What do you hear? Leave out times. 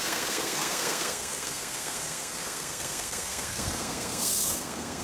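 Steady rushing splash of the Merlion fountain's water jet pouring into the bay.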